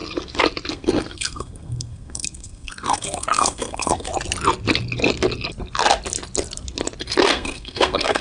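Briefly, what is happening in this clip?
Close-miked chewing of sauced seafood: wet, sticky mouth sounds packed with sharp crackling clicks. It goes in bursts, with a few short lulls between bites.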